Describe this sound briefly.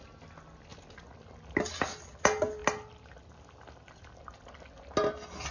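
Steel bowl and ladle clinking and scraping against an aluminium pan as fried fish are slid into a simmering curry and the ladle works around them. There are four short clusters of knocks, a couple ringing briefly with a metallic tone, over a steady low hum.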